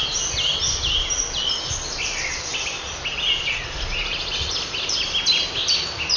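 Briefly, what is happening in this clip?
A chorus of several songbirds singing and chirping continuously, many short overlapping phrases.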